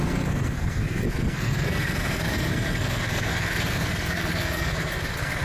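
Motorcycle engine running steadily at idle.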